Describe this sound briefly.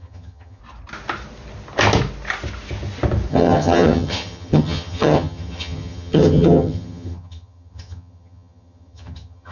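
Irregular hard plastic knocks, clicks and thunks as a DeWalt DCM575 cordless chainsaw is handled and set down on a wooden tabletop.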